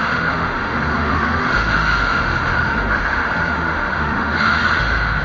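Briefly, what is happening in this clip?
Go-kart engine running at speed, heard from onboard the kart.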